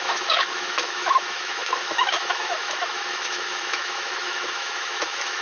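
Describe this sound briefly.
Light clicks and scratches of small wooden strips being handled and marked with a pencil on a plywood workbench.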